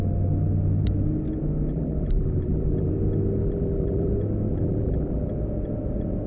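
Steady low drone of a car's engine and tyres heard from inside the cabin while cruising at highway speed, with a couple of short clicks, the sharper one a little after two seconds in.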